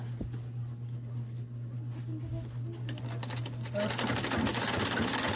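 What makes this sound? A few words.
sewing machine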